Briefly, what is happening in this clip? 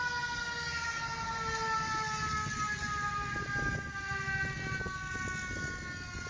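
Mechanical siren wailing.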